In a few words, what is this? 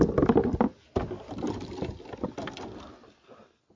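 fishing tackle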